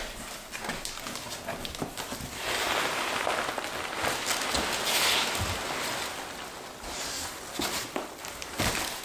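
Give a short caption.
Packing peanuts rustling and shifting as hands dig through a cardboard box full of them.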